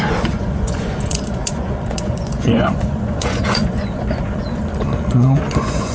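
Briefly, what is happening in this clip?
Light clicks, taps and rattles of a plastic MC4 solar connector housing and small metal pin-removal tools being handled and twisted.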